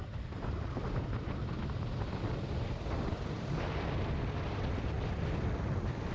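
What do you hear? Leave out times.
Rental racing kart's engine running at speed under race load, heard from on board, with wind buffeting the microphone.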